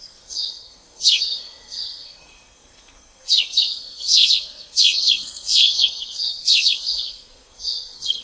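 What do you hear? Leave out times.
Male house sparrow chirping.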